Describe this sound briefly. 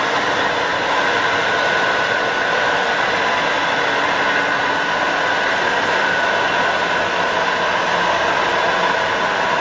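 Deckel FP 3 NC universal tool milling machine running under power: a steady mechanical whir with a high, steady whine on top.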